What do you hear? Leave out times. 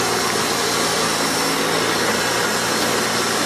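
Central Machinery 8-inch bench grinder running steadily with a steel bar held against its spinning wheel: a continuous motor hum under an even grinding hiss.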